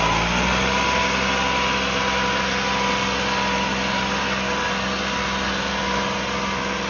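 New Holland 3630 tractor's diesel engine running hard and steady at high revs under load, pulling a disc harrow through dry soil, with a steady high whine above the engine note.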